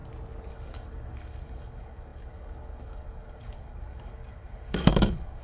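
Scissors chopping into a dense, root-bound root ball: faint crackles over a low steady hum, then a short, loud cluster of crunching cuts about five seconds in.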